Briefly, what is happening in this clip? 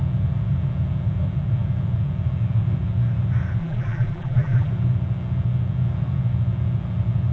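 A steady low rumble.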